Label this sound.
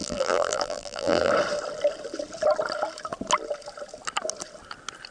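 water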